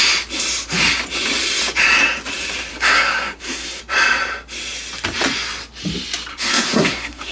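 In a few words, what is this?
breathing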